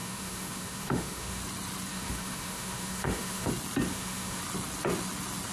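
Wooden spoon stirring ground beef and onions in a stainless steel pan, knocking against the pan five times: once about a second in, three times close together around three to four seconds in, and once more a second later. A steady faint hiss underlies the knocks.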